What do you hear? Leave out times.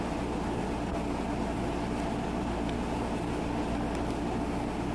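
A steady low mechanical or electrical hum.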